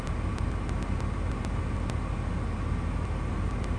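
A steady low background rumble with a few faint clicks, in a pause between spoken sentences.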